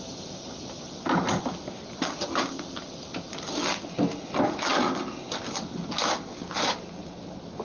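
Irregular clicks and clunks, about a dozen in all, as hands handle a portable generator's hose fitting, housing and handle while it is not running.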